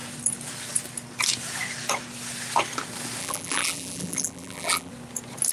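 Handling noise of a coil zipper tape being picked up and worked in the hands: scattered light clicks and rustles, a few each second or two.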